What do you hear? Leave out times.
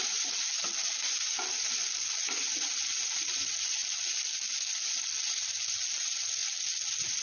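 Chopped onions sizzling in hot oil in a non-stick kadai: a steady, even high hiss. Light scrapes and taps of a wooden spatula stirring them come through at scattered moments.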